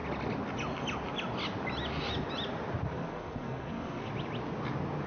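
Common mynas calling while fighting: scattered short high squawks and chirps, with a quick run of arched notes about one and a half seconds in, over a steady hiss of background noise.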